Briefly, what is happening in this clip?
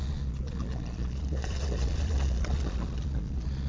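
Sportfishing boat's engine running with a steady low drone, under a wash of wind and water.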